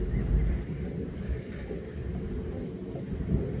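Low, uneven rumble of a moving amusement-ride car running along its overhead track, mixed with wind on the microphone.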